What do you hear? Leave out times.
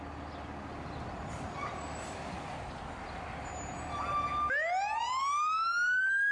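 Fire engine wail sirens rising and falling over truck engine and street noise.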